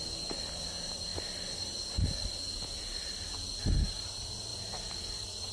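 Insects shrilling in one steady high-pitched drone, with two short, loud low thumps about two and three and a half seconds in.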